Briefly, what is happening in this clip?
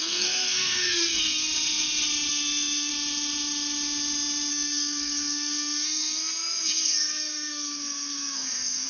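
Electric angle grinder with a buffing wheel polishing a steel knife blade: a steady high whine whose pitch wavers and dips at times.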